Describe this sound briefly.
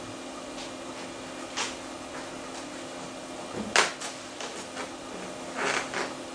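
Hard drive in a Macintosh Plus spinning with a steady hum while being surface-tested. Its heads seek with irregular clicks scattered through.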